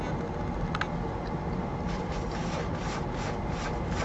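Soft rubbing and rustling of hands on a glossy paperback picture book held open, with a faint click about a second in.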